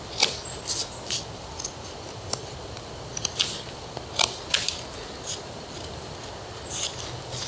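A knife whittling a bark-covered stick into a makeshift spoon: scattered short shaving and scraping strokes, a few of them sharp and clicking, the loudest about half a second, three and a half and four and a half seconds in.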